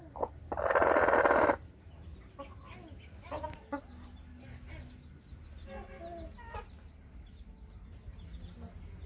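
Broody hen sitting on eggs gives a loud, harsh call lasting about a second, a second into the sound, then a few softer clucks. Faint high chirps come near the end.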